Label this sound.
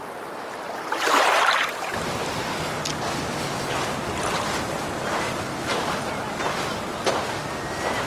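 bird flock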